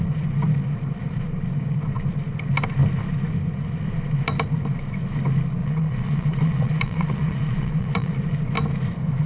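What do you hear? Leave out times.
Steady rush of airflow over a camera mounted on a hang glider in flight, with occasional sharp clicks and knocks.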